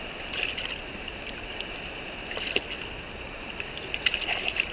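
Fast-flowing river water rushing steadily over rocks, with a few small splashes from a hand dipped in the water close by.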